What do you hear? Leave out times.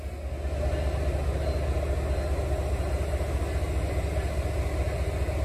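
An MBTA commuter rail train, hauled by an MPI HSP-46 diesel locomotive, passing close by.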